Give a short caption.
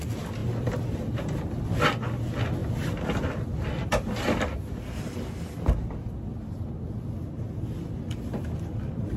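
Steady low rumble of a running motor vehicle, with a few light clicks and knocks scattered through it.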